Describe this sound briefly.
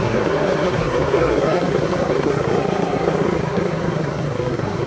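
A motor vehicle's engine running steadily, with road and wind noise.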